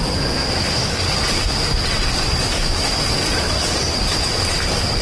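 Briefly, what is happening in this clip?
A steady, high-pitched insect drone in forest undergrowth.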